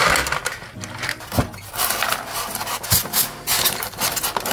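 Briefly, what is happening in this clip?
Hands handling plastic model train cars: irregular clicks, knocks and scraping and rubbing of plastic, as the caboose is worked out of its styrofoam packing tray.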